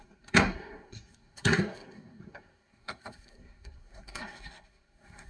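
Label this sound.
wood knock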